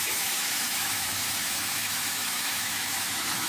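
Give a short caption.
Food frying in hot oil in a clay pot.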